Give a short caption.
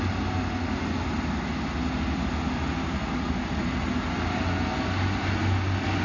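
Northern Class 144 Pacer diesel railbus running through the station, its underfloor diesel engine giving a steady low drone over wheel and rail noise.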